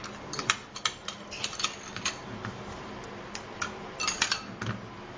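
Metal spoon stirring sugar into aloe vera gel in a small glass bowl, clinking and scraping against the glass in quick, irregular taps, with a lull about two and a half seconds in.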